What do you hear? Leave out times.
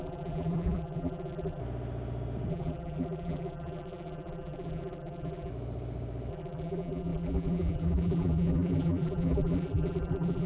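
Truck engine running steadily, making a lot of noise.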